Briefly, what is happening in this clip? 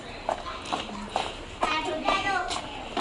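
Footsteps of several people walking on a tiled walkway, a run of short clicks, with people talking as they walk.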